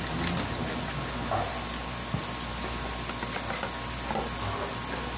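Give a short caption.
A handful of short, sharp knocks and clicks of kitchen utensils on a work surface over steady background noise.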